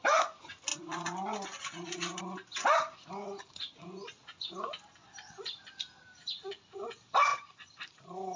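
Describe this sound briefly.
Dogs barking and yipping in play, about ten sharp barks spaced irregularly, with lower, drawn-out vocal sounds between them.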